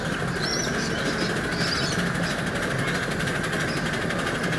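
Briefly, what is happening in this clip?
Ride-on miniature live-steam locomotive No. 5717, a model of a GWR 5700-class pannier tank, running past hauling a loaded passenger car, with a steady running noise and fine clicking of the wheels on the rails. Birds call over it.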